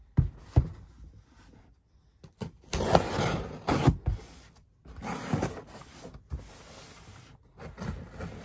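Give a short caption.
A cardboard shipping box being handled and opened by hand: packing tape peeled and torn and cardboard flaps scraping, in irregular bursts with sharp knocks and clicks.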